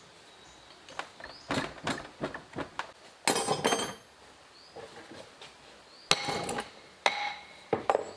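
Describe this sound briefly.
Irregular metal knocks and clinks of a hammer and hand tools working on the cast-iron body and flywheel of an old diesel engine as it is taken apart. Some blows are sharp and ring briefly.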